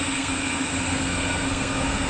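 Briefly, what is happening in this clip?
MJX Bugs 3 quadcopter's brushless motors and triblade propellers whining steadily in flight, heard from the camera mounted on the drone, the pitch wavering slightly with throttle.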